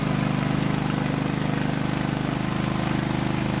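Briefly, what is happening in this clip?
Engine of an Ingersoll 7020L garden tractor with a front loader, running steadily. Its pitch dips and recovers several times as the tractor drives and works the loader.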